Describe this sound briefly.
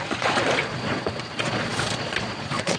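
Irregular light clicks and soft knocks from fishing tackle and a bait bucket being handled.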